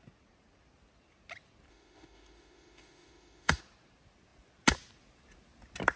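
Splitting axe striking a round of ash firewood: two sharp, hard chops about a second apart, the second the loudest, followed by several lighter wooden knocks.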